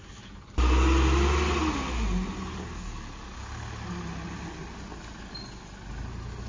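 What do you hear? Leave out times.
Mitsubishi diesel dump truck's engine labouring through deep mud, revs rising and falling as the wheels fight the ruts.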